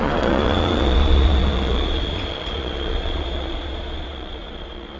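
A motor vehicle passing on the road close by: its rumble and tyre noise swell to a peak about a second in, then slowly fade away.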